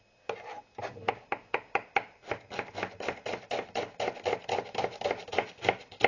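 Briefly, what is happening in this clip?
Kitchen knife chopping diced onion finely on a cutting board.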